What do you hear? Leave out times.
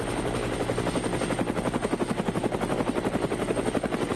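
Helicopter rotor running.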